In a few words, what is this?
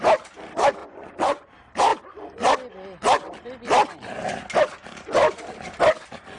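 dog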